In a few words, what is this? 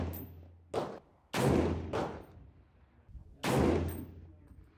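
rifle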